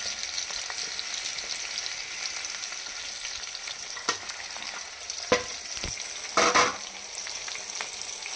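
Onions, green chillies and whole spices frying in oil in an aluminium pot with a steady sizzle as chopped tomatoes are tipped in. A few knocks sound, then a louder clatter near the end.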